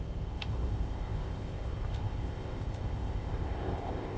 Brett Avenue, Takapuna, Auckland, New Zealand - water drips in lava cave
Lava cave beside shore north of Takapuna Beach